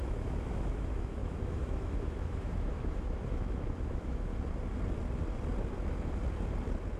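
Yamaha Tracer 9 GT's 890 cc three-cylinder engine running steadily at road speed. Heavy wind rumble on the helmet-camera microphone covers much of it.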